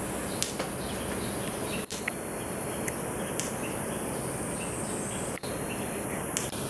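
Steady high-pitched insect drone, with a few brief sharp ticks over it.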